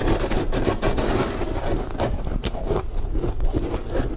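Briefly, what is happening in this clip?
Close-miked eating: continuous crunching and chewing of a crystal-crusted purple confection, a dense run of crackly crunches with no pauses.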